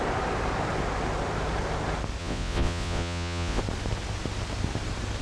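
Steady hiss of an old film soundtrack's outdoor ambience with a faint low hum, broken by a few sharp cracks, the loudest about two and a half seconds in.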